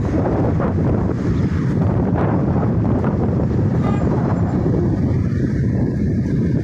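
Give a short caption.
Steady road traffic: cars, vans and buses passing on a multi-lane road below, with wind on the microphone.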